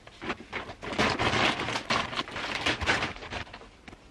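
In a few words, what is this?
plastic bag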